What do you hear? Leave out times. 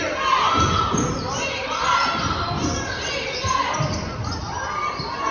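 A basketball bouncing on a hardwood gym floor during live play, with spectators and players talking and calling out throughout, all echoing in a large gym.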